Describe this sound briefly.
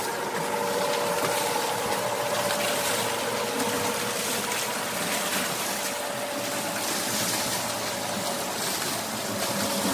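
Homemade bucket water wheel running in a creek: steady rushing and splashing of water pouring through the buckets, with the chain-and-sprocket drive to the generator running beneath it and a faint steady tone.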